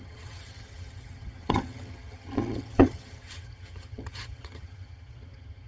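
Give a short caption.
A few light clicks and taps from a screwdriver and hands working at a bare motherboard and its cables, over a low steady hum.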